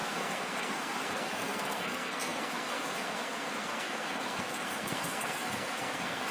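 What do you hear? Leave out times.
Steady room noise, an even fan-like hiss.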